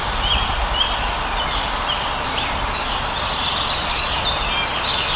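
Small birds chirping in quick short notes, more of them in the second half, over a steady low rumble of outdoor background noise.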